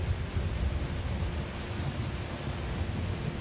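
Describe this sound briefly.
Thunderstorm: heavy rain drumming steadily on the roof of a VW bus, with a deep rumble of thunder underneath.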